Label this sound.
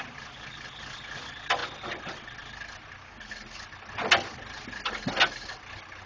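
backhoe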